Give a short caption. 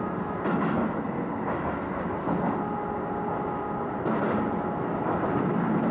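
Keio Line electric train running, heard from inside the front car: a steady running rumble with several short knocks of the wheels over rail joints.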